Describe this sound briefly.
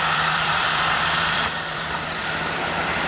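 Single-car diesel railcar running along the line.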